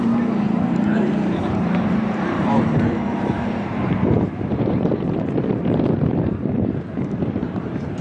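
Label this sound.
car engine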